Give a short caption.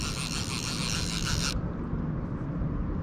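Fly reel's click-and-pawl drag buzzing as a hooked fish pulls line off.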